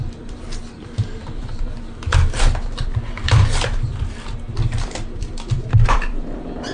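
Cardboard trading-card hobby box being opened by hand: handling and scraping of the box and its lid, with a few sharp knocks, the loudest about three and a half and six seconds in, as the foil-wrapped pack comes out and is set down on the table.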